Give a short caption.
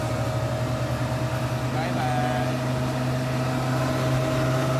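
Twin Suzuki 150 outboard motors driving a speedboat.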